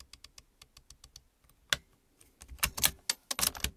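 Clicks and rattles of a Tikka T1X .22LR bolt-action rifle being handled between shots, as the bolt is worked and a fresh cartridge is loaded. A run of small clicks comes first, then one sharper click about two seconds in, and a cluster of louder clicks near the end.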